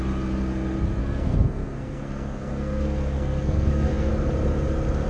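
A small passenger boat's engine running steadily under way, with water and wind noise. There is one brief knock about one and a half seconds in, and the engine grows slightly louder in the second half.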